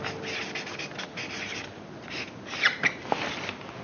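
Felt-tip marker writing on flip-chart paper, a few faint scratchy strokes, followed by a couple of small clicks about three seconds in.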